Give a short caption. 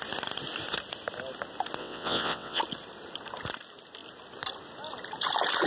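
A low rumble.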